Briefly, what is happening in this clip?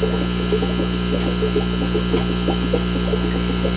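Steady electric hum of an aquarium air pump, with many faint, irregular small pops over it.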